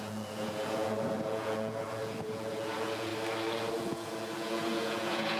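A formation of Pilatus PC-7 turboprop trainers flying overhead, their engines and propellers making a steady hum of several overlapping tones. The tones shift in pitch about four seconds in as the formation changes position.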